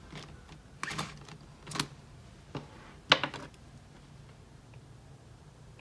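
Light clicks and paper rustles from handling a binder of zip-pouch cash envelopes and picking up a stylus, the sharpest click about three seconds in. Then faint taps as an Apple Pencil writes on an iPad screen.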